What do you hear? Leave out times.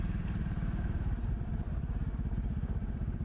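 Motorcycle engine running steadily while under way, with wind rushing over the microphone.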